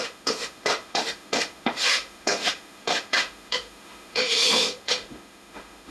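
A metal spoon knocking and scraping against a stainless steel mixing bowl to empty out cheese-coated ziti, about three sharp strikes a second with a longer scrape near the end. It stops about four and a half seconds in.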